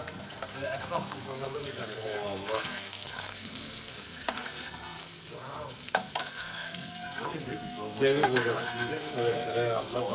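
Kebab meat sizzling on a hot metal serving plate, with a metal utensil scraping and clinking against the plate several times.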